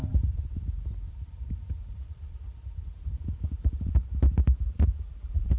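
Low rumbling throb of close handling noise, with a run of sharp knocks and clicks about four to five seconds in, as cookware and a plastic colander of freshly boiled beef meatballs are moved about.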